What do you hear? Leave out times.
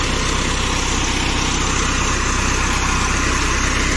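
Massey Ferguson 375 tractor's diesel engine running steadily under load, driving the tubewell pump to lift water.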